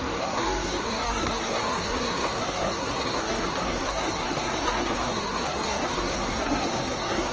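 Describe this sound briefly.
Shallow stream flowing over and around stones, a steady babble of running water.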